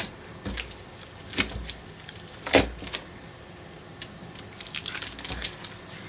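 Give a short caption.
Hands squeezing and pulling thick, gritty slime made from earthen excavation blocks soaked in water. Irregular wet squelches and drips as strands fall back into the bowl.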